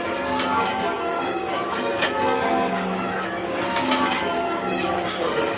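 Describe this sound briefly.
A somewhat heavy ring of church tower bells being change rung: the bells strike one after another in a continuous, rapid, even pattern. They are heard from the ringing room directly beneath them.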